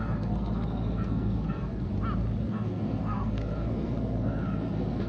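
A rapid series of short, high-pitched animal calls, about two a second, each call rising and falling; the later ones are a little longer and flatter.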